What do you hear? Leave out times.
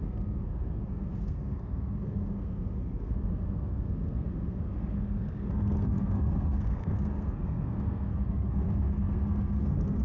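Car cabin road noise at freeway speed.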